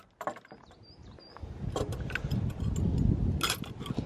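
Metal gate latch and chain being handled on a wooden field gate: scattered clicks and metallic rattling, growing busier after about a second and a half, with one sharp clack near the end.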